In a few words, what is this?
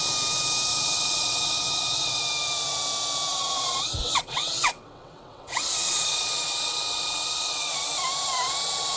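cordless drill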